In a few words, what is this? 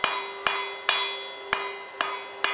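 hammer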